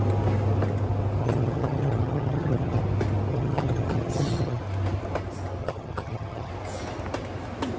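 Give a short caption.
Class 43 HST power car's diesel engine heard from just behind it on the moving train.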